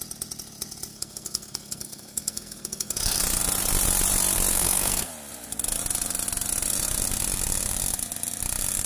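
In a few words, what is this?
dirt bike engine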